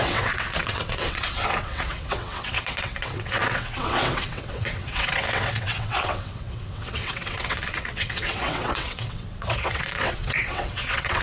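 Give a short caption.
Pages of a large hardback art book being turned by hand, several times: a papery swish and rustle as each leaf lifts and falls, with a few soft taps as pages settle.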